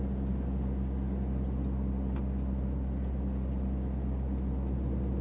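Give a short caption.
Scania truck's diesel engine running steadily, heard inside the cab while driving loaded, with tyre and road noise over it and a few faint clicks from the cab.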